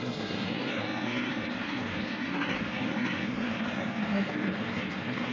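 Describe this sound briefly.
Excavator engine running with a steady hum while the machine works at the top of an earth cut.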